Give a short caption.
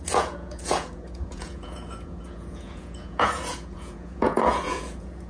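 Chef's knife chopping green chili peppers on a bamboo cutting board: a steady run of knife strikes on the wood that grows quicker.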